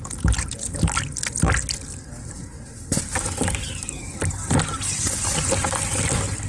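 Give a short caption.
Wet cement being crumbled by hand in a plastic tub of water: water sloshing and trickling, and soaked pieces splashing into the water as they break off the block.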